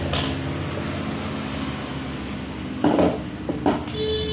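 Steady low mechanical hum in a small room, with a few light knocks and clatters about three to four seconds in and a short high tone near the end.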